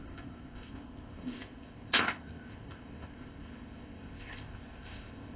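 One sharp knock of a cooking utensil about one and a half seconds in, over a steady low hum, as a food-stall vendor assembles a stuffed flatbread.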